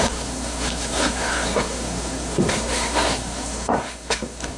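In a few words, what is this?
plastic wrap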